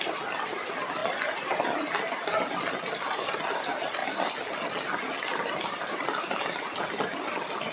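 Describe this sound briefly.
A steady, even wash of water noise with scattered small ticks.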